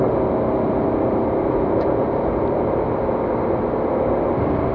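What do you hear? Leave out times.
Steady road noise inside a car cruising at motorway speed: tyre and wind noise with the engine's drone underneath, its pitch drifting slowly. There are a couple of faint clicks along the way.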